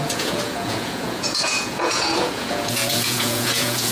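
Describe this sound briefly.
Dishes and metal utensils clinking.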